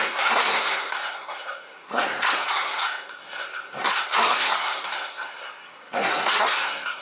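Bowflex home gym clattering and rattling as a dog yanks on a rope tied to its springing power rods: four sudden loud bursts about two seconds apart, each dying away before the next pull.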